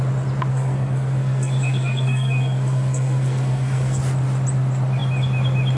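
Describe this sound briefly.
Steady low buzzing hum of a honeybee colony at an open hive.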